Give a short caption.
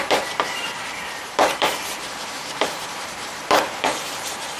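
Chalk writing on a blackboard: faint, irregular taps and short scratches as each stroke of chalk meets the board.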